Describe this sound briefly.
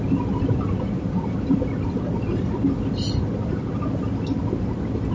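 Steady low drone of a semi truck's engine and tyres heard inside the cab while cruising at highway speed.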